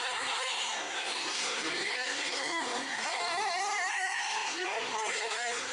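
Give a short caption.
Several radio-controlled buggies and truggies racing, their small nitro engines revving up and down in a constant overlapping, warbling buzz.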